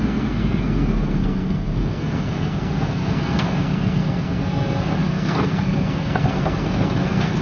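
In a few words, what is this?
excavator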